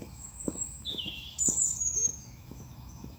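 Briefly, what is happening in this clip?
Several songbirds singing, with short phrases and fast trills.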